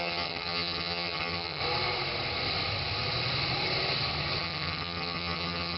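Engines of several demolition derby trucks running together as a steady drone, with no crash or impact standing out.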